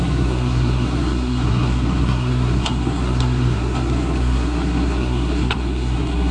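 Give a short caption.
An engine idling steadily.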